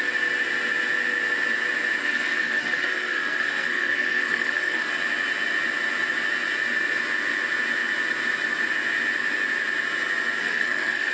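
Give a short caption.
CNC mill boring out a cylinder of a Lotus 910 aluminium engine block, with the boring bar cutting in the bore and giving a steady squeal.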